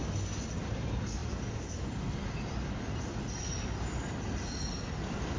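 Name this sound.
freight train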